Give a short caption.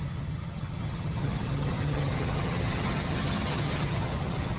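Technical Park family roller coaster train running on its steel track.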